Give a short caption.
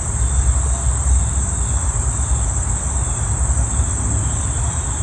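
Insects, crickets by the sound, trilling in a steady high-pitched pulsing chorus, with a low rumble underneath.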